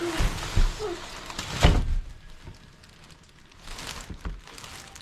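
Large cardboard generator box scraping and thudding as it is tipped and pulled out of its outer shipping carton, with a few knocks in the first second and one heavy thud about two seconds in, then more scraping near the end.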